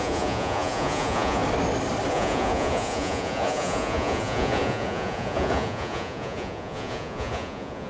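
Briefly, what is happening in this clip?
A JR E231-series Chūō–Sōbu Line local train running past on curving track.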